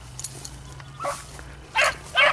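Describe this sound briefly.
Hunting beagles giving tongue on a rabbit trail.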